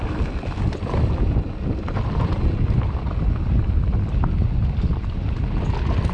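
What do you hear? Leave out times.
Mountain bike ride with wind buffeting the microphone and the bike rattling over rough trail. Several short, wavering squeals of the disc brakes come as the rider brakes.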